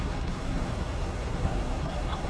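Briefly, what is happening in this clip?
Seawater lapping and gurgling at the shore.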